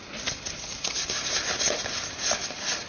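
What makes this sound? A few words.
card pack wrapper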